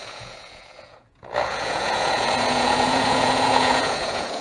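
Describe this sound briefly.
Benchtop drill press running, its bit grinding into a steel beer bottle cap held on a wooden block.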